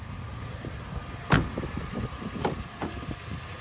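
2014 Toyota 4Runner's V6 idling, heard from inside the cabin as a steady low rumble with a faint steady whine. A sharp knock comes about one and a half seconds in, then a couple of lighter clicks.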